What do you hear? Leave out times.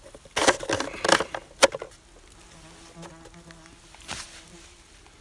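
Wooden paint box being opened by hand.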